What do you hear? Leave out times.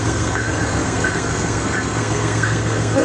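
A BNSF diesel-hauled freight train rumbles past at track level.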